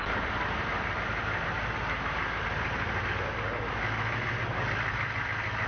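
A Humvee's engine running as the truck rolls slowly past, a steady low engine note that grows a little stronger about halfway through.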